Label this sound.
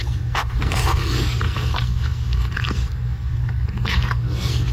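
chinchilla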